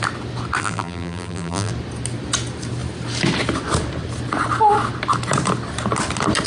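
Irregular light clicks and taps of small objects being handled, coming thicker in the second half, over a faint steady low hum.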